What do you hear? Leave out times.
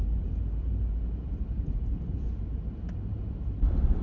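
A car driving along a road, heard from inside the cabin.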